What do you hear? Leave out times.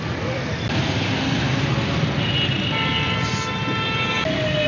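Busy road traffic noise.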